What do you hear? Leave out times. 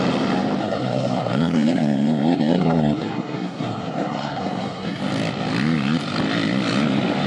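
Racing quad bikes' engines revving hard on a dirt motocross track, the pitch rising and falling continually as riders throttle on and off through jumps and corners, with more than one quad running at once.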